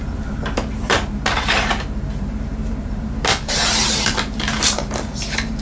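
Stampin' Up paper trimmer cutting cardstock: scattered clicks and taps of the trimmer and paper, then a sharp click and a short swish of the sliding blade running through the cardstock a little past the middle.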